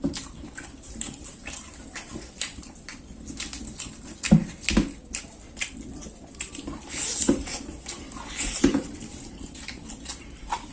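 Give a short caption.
Close-up eating sounds of gnawing and sucking meat off cooked buffalo head bones by hand: irregular wet smacks, slurps and small crunches, a few of them much louder than the rest.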